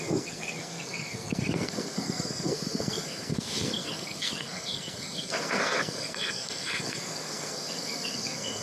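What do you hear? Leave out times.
Small birds chirping repeatedly.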